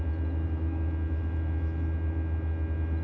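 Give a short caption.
Boeing 737-800 cabin noise in the climb, heard beside the wing-mounted CFM56-7B engine: a loud, steady low drone with several steady tones above it, unchanging throughout.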